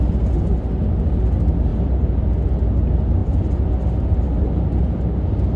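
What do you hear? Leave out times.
Steady low road-and-engine rumble heard inside the cabin of a 2018 Dodge Grand Caravan minivan cruising on a highway.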